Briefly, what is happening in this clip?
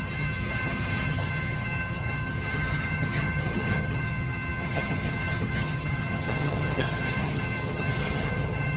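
Freight train cars (boxcars and covered hoppers) rolling past: a steady low rumble of steel wheels on rail with clicking over the rail joints, and a thin steady high ringing tone over it.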